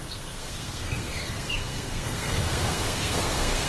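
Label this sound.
outdoor ambience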